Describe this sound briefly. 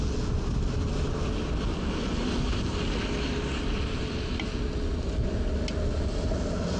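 Wind rumbling on a chest-mounted action camera's microphone over steady traffic noise.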